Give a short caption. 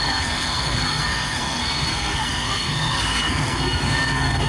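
Tefal X-Force Flex cordless stick vacuum running steadily with a high motor whine while its brush nozzle is drawn over sheer curtains.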